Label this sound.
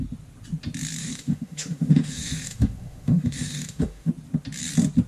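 ratchet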